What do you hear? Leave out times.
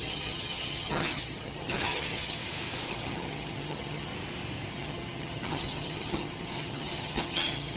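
Semi-automatic PET bottle blow-moulding machine working: a steady hiss of compressed air.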